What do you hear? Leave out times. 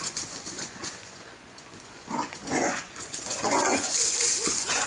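Two boxer dogs play-fighting and vocalizing.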